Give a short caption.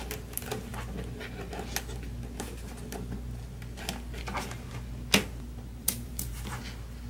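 Small neodymium magnet balls clicking and snapping against each other as they are fitted by hand. The clicks are sharp and irregular.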